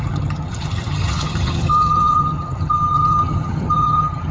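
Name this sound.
reversing alarm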